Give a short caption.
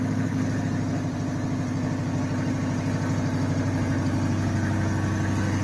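Chevrolet C8 Corvette Stingray's 6.2-litre V8 cold-starting: a small click.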